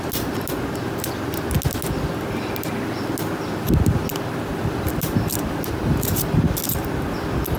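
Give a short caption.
A lock pick and tension wrench working the pin tumblers of a Blossom 50mm padlock: irregular small metallic clicks and ticks as the pins are picked. A few soft low knocks from the lock being handled.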